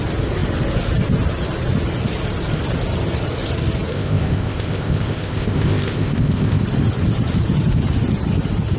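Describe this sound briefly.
Motorcycle running at riding speed, a steady low rumble of engine and road noise that rises and falls in level.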